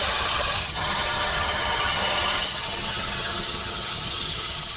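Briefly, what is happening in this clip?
CNC plasma table's torch cutting.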